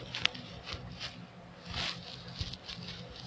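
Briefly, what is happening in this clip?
Short, irregular crinkles, rustles and taps close to the microphone, from hands handling chocolate and its wrapper while eating.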